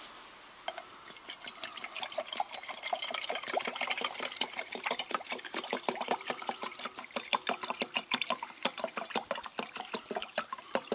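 Water poured from a plastic bottle into an enamel mug, glugging out of the bottle's neck in rapid pulses. It starts about half a second in and stops shortly before the end.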